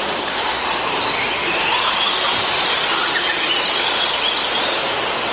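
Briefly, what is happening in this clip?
Electric brushless RC stadium trucks racing: a steady dense din with high motor whines that rise and fall as the trucks speed up and slow down.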